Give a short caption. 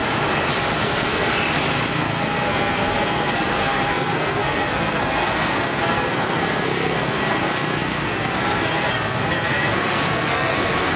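Busy road traffic, with container-hauling semi-trucks and motorbikes passing, their engines running and tyres on the road, making a steady din.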